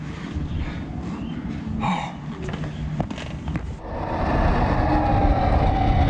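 Rustling and a few knocks of gear being handled. About three and a half seconds in, a small electric motorbike takes over, riding along steadily: a steady motor whine over wind and road noise.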